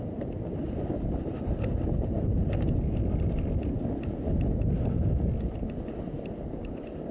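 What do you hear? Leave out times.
Fat bike being ridden through snow: a steady low rumble of wind on the microphone and tyres, with scattered sharp clicks and rattles from the bike.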